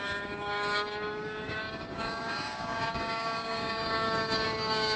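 Nitro glow engine of a model pattern-ship aeroplane running in flight, a high buzzing note whose pitch bends about two seconds in and then rises slightly as the plane manoeuvres.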